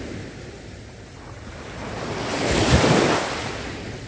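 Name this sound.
ocean waves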